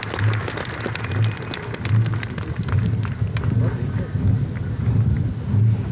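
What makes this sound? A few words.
truck engine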